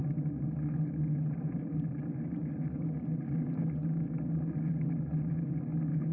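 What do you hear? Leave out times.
Steady low rumble and hum of a bicycle rolling at an even speed, picked up by a bike-mounted camera: tyre and wind noise with no breaks.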